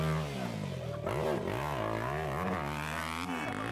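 Dirt bike engine being revved in repeated throttle blips, its pitch rising and falling over and over.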